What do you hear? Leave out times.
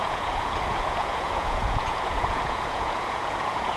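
Creek water running steadily.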